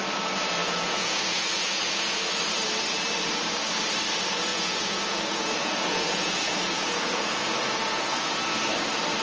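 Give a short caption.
Salla 350BTSL2 floor scrubber-dryer running steadily while scrubbing a wet, soapy tiled floor: its brush and suction motors make an even whirring hiss.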